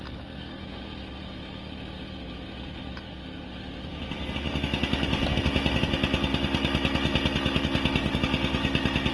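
A small petrol engine comes up about three and a half seconds in and runs steadily with a rapid, even putter over a lower, steady hum.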